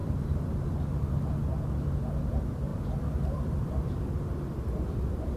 Шум производства, пение птиц и шелест камышей
Donetska oblast, Ukraine, 25 March 2019, 07:30